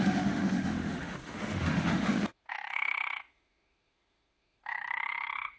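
Sea lion giving a low, rough call for about three seconds, which cuts off suddenly; then a frog croaks twice, each croak just under a second long and about two seconds apart.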